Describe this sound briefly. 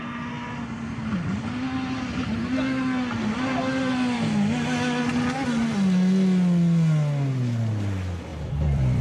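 Rally car engine driven hard on a muddy gravel stage: the revs climb and drop again and again through gear changes and lifts.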